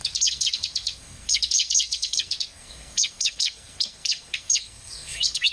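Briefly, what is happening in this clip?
Bar-winged prinia (ciblek) singing energetically.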